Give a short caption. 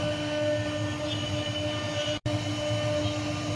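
Air-cooled CNC router spindle running as its bit carves a floral relief into a wooden board.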